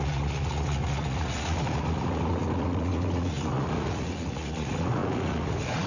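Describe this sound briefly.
Chevrolet Corvette V8 engines revving at the line and launching in drag runs, the engine pitch climbing in steps through the gears as each car pulls away. The sound changes abruptly several times between runs.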